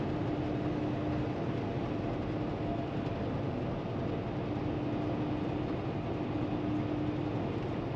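Steady cab-interior drone of a Kenworth T680 semi truck cruising at highway speed: its PACCAR MX13 diesel engine running under road and wind noise, with a faint steady tone through it.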